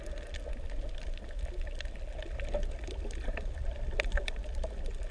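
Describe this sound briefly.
Underwater sound heard through a submerged camera housing: a steady muffled rush of moving water with a low rumble, dotted with many faint scattered clicks.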